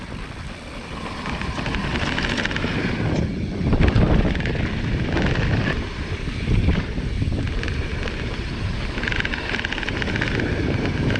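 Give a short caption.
Marin Alpine Trail XR full-suspension mountain bike rattling and clattering over a rough dirt trail, with tyre rumble and wind buffeting the microphone in uneven surges.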